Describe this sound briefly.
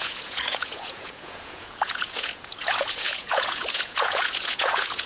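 A hatchet chopping a hole in ice.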